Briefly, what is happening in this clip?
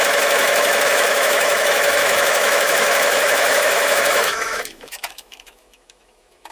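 Singer Starlet 6680 home sewing machine running steadily as it sews a decorative stretch stitch.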